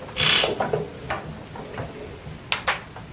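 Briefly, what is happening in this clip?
Scattered light clicks and small metallic knocks from hands working at the fuel mixer of a Nelson Brothers hit-and-miss engine that is not running.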